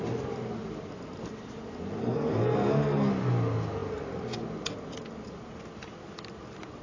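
2014 Hyundai Genesis V6 engine revved: a short blip just after the start, then a longer rev that climbs to a peak about two and a half seconds in and falls back to a steady idle. It revs freely.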